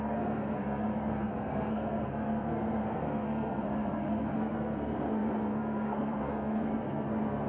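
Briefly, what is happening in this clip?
Outboard motor running at a steady cruising speed, pushing a small boat along: a constant-pitch drone with the rush of the hull through the water.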